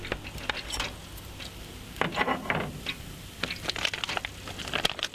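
Steel grill tongs clacking as a rack of spareribs is lifted off the Beefer's grate and set down on a wooden board, with hot fat crackling on the freshly grilled meat.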